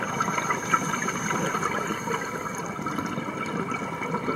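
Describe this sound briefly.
Underwater sound of scuba breathing.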